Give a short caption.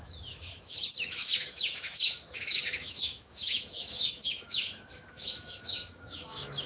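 Small songbirds chirping busily, many quick, high calls overlapping without a break, with a few light knocks here and there.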